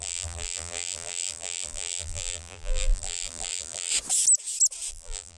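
Lemming calling: a quick run of short, scratchy squeaks, about four a second, with two brief high whistles about four and a half seconds in. The squeaks thin out shortly before the end.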